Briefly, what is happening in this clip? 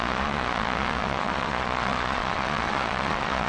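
Jet engines of a taxiing Boeing 777 running at low power: a steady rushing hum.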